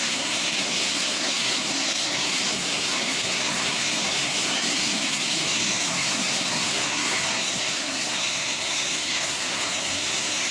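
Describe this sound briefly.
Conveyor tunnel automatic car wash at work on a car: rotating brushes and water and foam spray over the body make a steady hiss, with a low hum of the wash machinery beneath.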